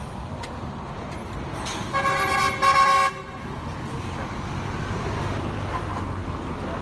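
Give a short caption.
Road traffic running steadily.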